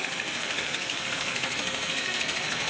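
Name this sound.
rip saw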